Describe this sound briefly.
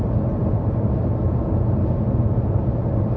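A car driving at highway speed on an interstate: steady low tyre and road rumble with engine noise.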